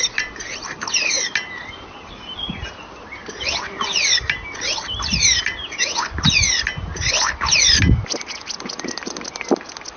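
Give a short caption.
Hand air pump of an antique brass blowtorch being worked to pressurise the fuel tank. There are about ten strokes in two runs, each a squeaky, hissing sweep falling in pitch.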